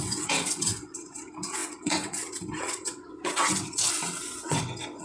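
Steel ladle stirring milk and rice in a steel pot, scraping and clinking against the bottom and sides in short, irregular strokes about once or twice a second.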